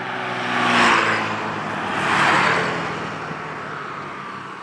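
Two motor scooters passing close by, one after the other about a second and a half apart. Each one's engine and tyre noise swells and fades, and the engine note drops in pitch as the first goes by.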